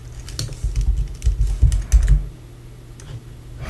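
Keys typed on a computer keyboard: a scattered run of clicks in the first half, a short pause, then one or two more near the end, over a faint low hum.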